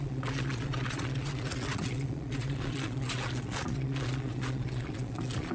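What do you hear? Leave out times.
Aluminium foil crinkling and rustling in short, scattered crackles as gloved hands peel open a foil wrap around a rack of cooked ribs, over a steady low hum.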